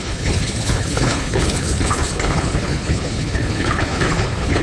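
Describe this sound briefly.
Passenger coaches of a steam-hauled train rolling past on the track.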